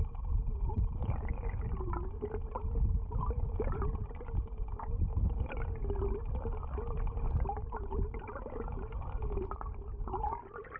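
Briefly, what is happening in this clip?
Underwater sound of a bladed jig (chatterbait) being retrieved through the water, its blade vibrating as it swims. It gives wavering, whine-like tones over a steady low rush of water.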